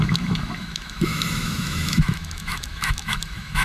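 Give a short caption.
Scuba diver breathing through a regulator underwater.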